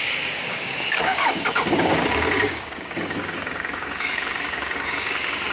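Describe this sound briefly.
Toyota forklift engine being started for the first time after a head gasket replacement.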